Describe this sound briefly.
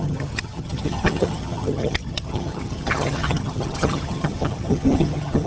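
Wind buffeting the microphone as a steady low rumble, with irregular rustling, crackling and knocks as hands push through and pull at water hyacinth leaves beside a small wooden boat.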